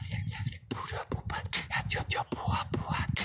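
Human beatboxing: a quick run of sharp, breathy mouth percussion, with the snare made on an in-breath, a fast sucking against the roof of the mouth, so the beat runs on without pausing to breathe.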